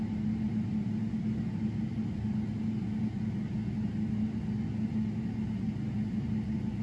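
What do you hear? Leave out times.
Steady drone inside the cabin of a Boeing 777-300ER on the ground, its GE90-115B engines at idle: a low hum holding one pitch over an even rush of air.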